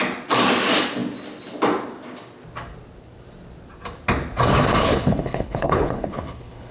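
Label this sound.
drill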